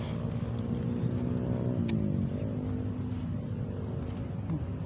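An engine running steadily with a low hum, its pitch dipping and recovering briefly about two seconds in.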